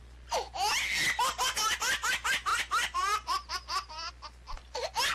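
High-pitched laughter: a fast run of short 'ha-ha' bursts, about five a second, starting about a third of half a second in over a low steady hum.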